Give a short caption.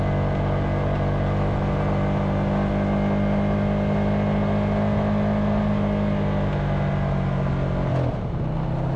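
Honda Foreman ATV's single-cylinder four-stroke engine running steadily under way on a dirt road, its note rising and falling gently with the throttle.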